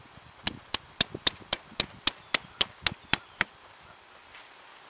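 Hammer driving a tent stake into the ground to pin a poncho tarp's grommet: about a dozen quick, even strikes, roughly four a second, stopping a little before three and a half seconds in.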